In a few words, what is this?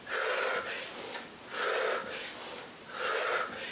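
breathing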